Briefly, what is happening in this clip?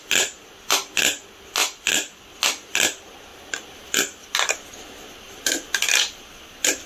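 Squid Industries Winter Nautilus balisong trainer being flipped.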